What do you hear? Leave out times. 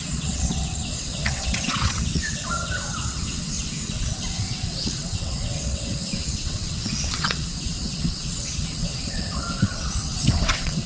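Outdoor night ambience of insects trilling in a steady, rapidly pulsing high chorus, with scattered short animal calls and a constant low rumble.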